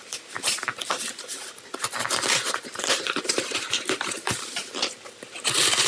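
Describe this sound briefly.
Packing tape and a cardboard box being cut with scissors and torn open by hand, in irregular bursts of ripping and rustling with short pauses between them.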